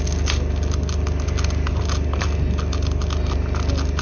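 Dense small clicks and light scraping as fingers pry a thin metal camera plate off the lenses of a phone's glass back cover, with a steady low hum underneath.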